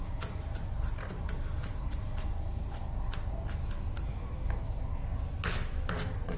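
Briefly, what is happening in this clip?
Chef's knife chopping and mincing garlic on a plastic cutting board.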